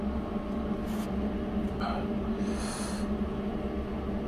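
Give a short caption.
A person urinating into a toilet bowl.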